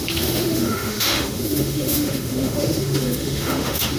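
Several domestic pigeons cooing, low overlapping coos, with a brief noise about a second in.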